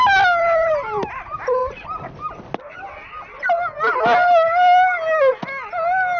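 Sled dogs howling: several long, wavering howls one after another, with a few short yips between.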